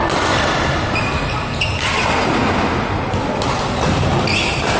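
Badminton rackets striking the shuttlecock in a doubles rally: a sharp hit about a third of a second in, then several lighter hits. Shoes squeak on the court floor between the shots.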